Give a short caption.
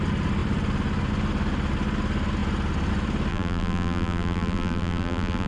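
The gasoline engine of a Woodland Mills portable bandsaw mill running steadily under load as the band blade cuts along a log.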